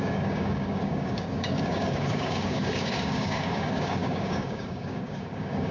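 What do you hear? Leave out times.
Heavy demolition machinery at work: a diesel engine running under load with continuous clattering of debris.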